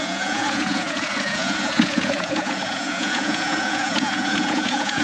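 Sur Ron X electric dirt bike's motor whining as it is ridden, its pitch rising and falling with speed, over a steady rush of tyre and wind noise on a dirt trail. A single sharp knock sounds about one and a half seconds in.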